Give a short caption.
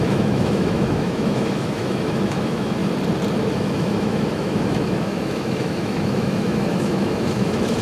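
Airbus A380 cabin noise in flight: a steady rumble of the engines and rushing air, heard from a window seat over the wing.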